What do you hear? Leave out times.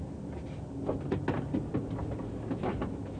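Steady hum of the stopped patrol car heard from inside, with a few light clicks and knocks.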